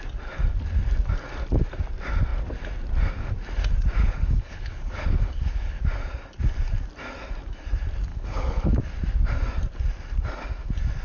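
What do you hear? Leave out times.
Mountain bike riding fast over a bumpy dirt trail: the bike rattles and knocks continually, with low wind rumble on the bike-mounted camera's microphone.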